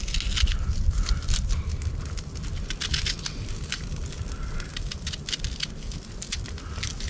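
Knife slicing through a small onion held in the hand, a quick irregular run of short crisp cuts.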